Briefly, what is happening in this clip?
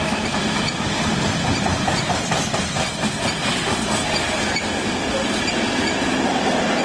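Colas Rail Class 66 diesel freight locomotive, with its EMD two-stroke V12, passing close by and hauling a long train of engineers' wagons. The wagons' wheels clatter over the rail joints. The sound stays loud for most of the time.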